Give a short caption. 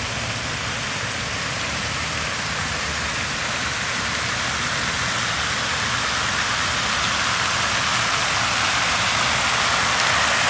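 Water fountain's tall jet falling and splashing into its round basin: a steady rushing hiss of water that grows steadily louder as it is approached.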